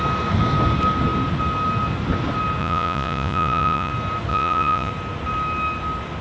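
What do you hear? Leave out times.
Reversing alarm on a heavy construction machine.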